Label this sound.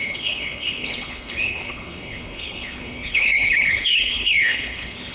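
birds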